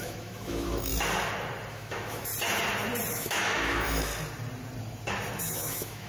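Pick-and-place machine running in fast mode: a steady low hum, broken by three sudden bursts of hiss about a second apart, each fading over about a second, with a low thump under the first and last.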